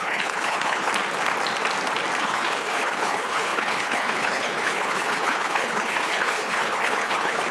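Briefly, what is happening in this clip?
Seated audience applauding steadily after a speech.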